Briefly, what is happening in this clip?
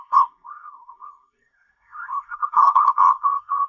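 Zebra dove (perkutut) singing: phrases of rapid, staccato cooing notes, repeated one after another with short pauses between.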